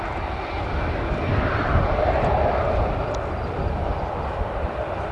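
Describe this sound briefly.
Boeing 737 jet engines running loud and steady as the airliner rolls along the runway.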